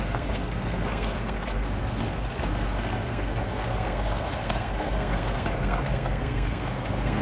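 Pot of beans in blended tomato and pepper sauce bubbling steadily on the stove, with a silicone spatula stirring through it.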